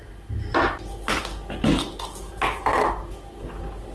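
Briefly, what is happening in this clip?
Tableware handled on a table: about six light knocks and clinks of dishes.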